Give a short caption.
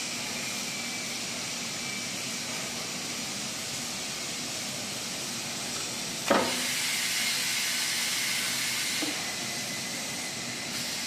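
Vacuum compression packing machine at work, with a steady hiss of air.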